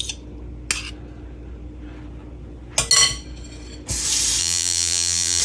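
Metal spoons tapping and scraping lightly, then one loud sharp clink with a brief metallic ring about three seconds in, as a spoon is set down. A steady hiss starts suddenly about a second later and keeps on.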